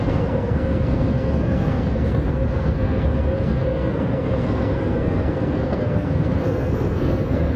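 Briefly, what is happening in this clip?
A train's cars rolling past at close range: a steady, loud rumble of steel wheels on the rails, with a steady ringing tone over it.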